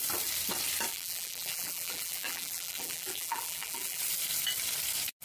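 Onion, green chillies and capsicum sizzling in hot oil in a kadhai while a steel ladle stirs them, with frequent light scrapes and knocks of the ladle against the pan. The sound cuts out for an instant near the end.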